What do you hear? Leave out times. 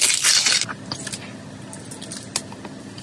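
A glued-on costume collar and rhinestone makeup being peeled off skin.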